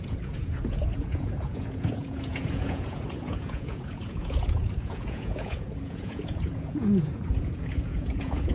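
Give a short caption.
Shoreline ambience.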